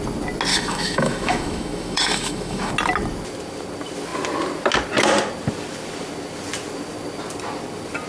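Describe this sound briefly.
Utensil clinks and knocks against a rice cooker's inner pot as stir-fried ingredients are tipped in.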